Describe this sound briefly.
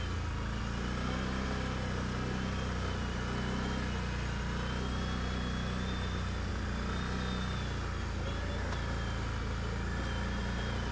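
ATV engine running steadily as it is ridden, with a faint high whine above it that wavers up and down in pitch.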